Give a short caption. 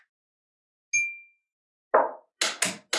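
Small magnetic balls clicking and snapping together one after another.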